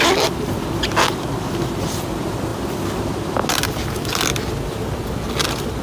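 Ears of corn being snapped off their stalks by hand, with the husks and leaves crackling. A loud crunching tear comes at the start, followed by several shorter sharp snaps.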